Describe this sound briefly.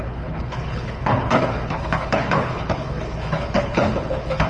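Commercial pre-rinse spray nozzle hissing at full pressure.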